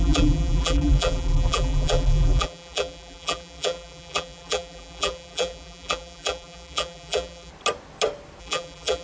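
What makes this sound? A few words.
ticking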